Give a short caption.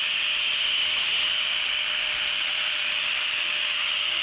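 Electric angle grinder with a sanding disc running continuously while grinding and shaping a purpleheart wood handle: a steady motor whine under a loud, even hiss of abrasive on wood.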